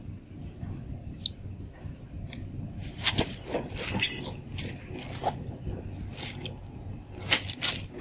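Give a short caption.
Irregular light clicks, taps and scrapes of kittens playing with cat toys on a concrete floor.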